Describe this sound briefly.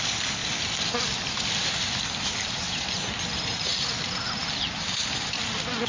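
Open-air field ambience.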